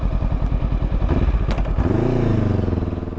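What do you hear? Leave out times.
Honda CB500X parallel-twin engine running under way, a loud even pulsing exhaust beat.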